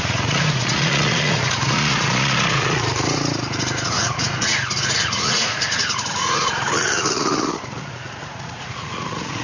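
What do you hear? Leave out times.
Several off-road dirt bike engines running and revving up and down as the bikes ride past on a muddy woodland trail, the sound swelling and easing as each one passes.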